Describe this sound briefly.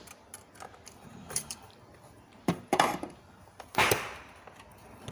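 Light metallic clicks of long-nose pliers bending a steel wire.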